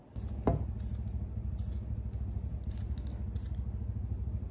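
Aerosol spray can of primer spraying, a steady rush that starts a little under half a second in, with a sharp click just after it begins.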